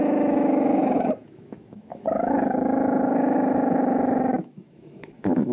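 Dog growling: two long, steady growls of about two seconds each, with a shorter growl near the end.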